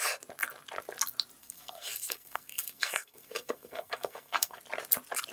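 Close-miked biting and chewing of pizza: a dense, irregular run of crackles and clicks from the mouth.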